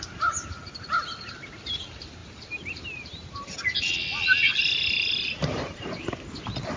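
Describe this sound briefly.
Red-winged blackbirds singing and calling, faint.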